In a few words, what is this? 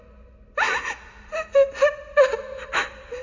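gasp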